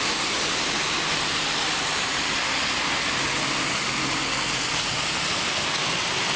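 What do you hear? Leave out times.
Road traffic on a rain-soaked street: a coach's engine passing, over a steady hiss of wet tyres and rain.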